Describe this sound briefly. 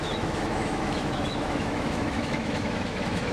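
Class 47 diesel locomotive, with its Sulzer twin-bank diesel engine running, approaches and passes close by at the head of a train. Behind it, wagons and a new Class 197 diesel multiple unit towed without power roll past, their wheels clattering on the rails.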